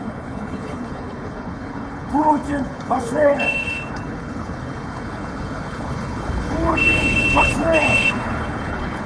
Embassy of the Russian Federation - "Stop Putin, Stop the War!" 4